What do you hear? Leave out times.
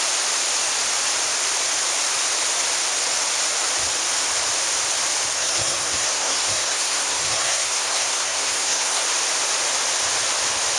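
Waterfall: white water rushing steadily over rock ledges into a creek.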